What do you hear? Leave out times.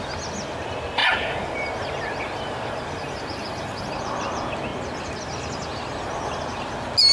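Small dog barking.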